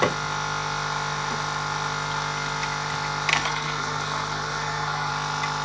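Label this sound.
hum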